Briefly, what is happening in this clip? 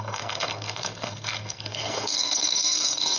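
Candy restocking sounds: plastic candy packaging crinkling and candies clattering into glass jars.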